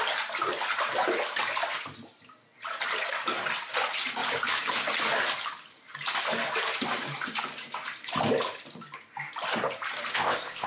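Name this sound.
water splashing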